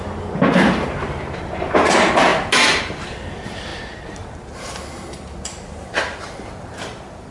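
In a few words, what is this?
hand tools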